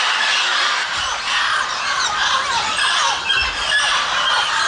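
A large mixed flock of parrots, mealy amazons and blue-headed parrots, squawking all at once: a dense din of many overlapping harsh calls.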